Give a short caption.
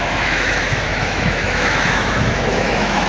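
Distant motor-vehicle noise with wind.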